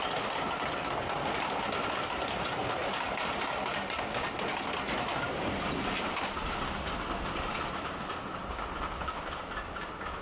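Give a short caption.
British Rail Class 33 'Crompton' diesel locomotive D6515 and its coaches passing close by at speed.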